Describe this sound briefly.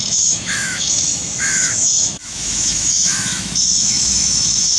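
Birds calling: repeated high chirping bursts.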